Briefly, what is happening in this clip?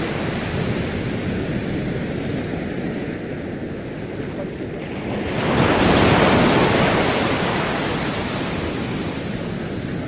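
Sea waves breaking on a sandy beach.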